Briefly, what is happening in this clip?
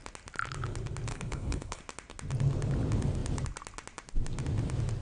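Liquid squeezed from a bottle dripping and crackling on a plastic bag wrapped over a microphone.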